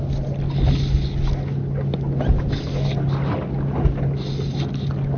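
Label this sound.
boat hull water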